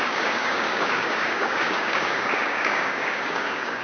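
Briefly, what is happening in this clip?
Audience applauding, many hands clapping at once.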